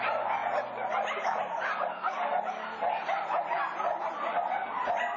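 Many caged dogs barking at once, a loud, continuous clamour of overlapping barks.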